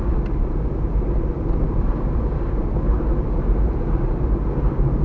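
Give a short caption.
Steady low rumble of a car's engine and tyres heard from inside the cabin while driving.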